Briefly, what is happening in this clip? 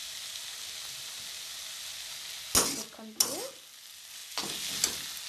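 Stir-fried noodles sizzling in a hot metal wok over a gas flame, a steady frying hiss.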